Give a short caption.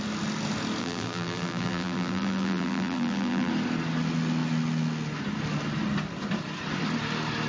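BMW E46 325ti Compact's 2.5-litre straight-six heard from inside the cabin, its revs climbing and dropping several times as the car accelerates, shifts and lifts for corners. A steady hiss of tyres on wet tarmac runs underneath.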